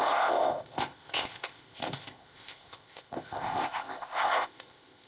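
Plastic packaging sleeve crinkling as it is handled, with a few light clicks and taps from a metal link watch strap being picked up and set down on a table. The crinkling comes at the start and again about three seconds in.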